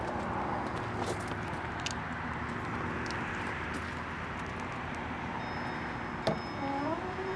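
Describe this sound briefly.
Steady vehicle and road traffic noise, with scattered light clicks.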